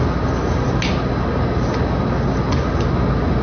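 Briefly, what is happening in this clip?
A sheet of paper being folded and creased by hand: a few short crisp paper clicks and crackles.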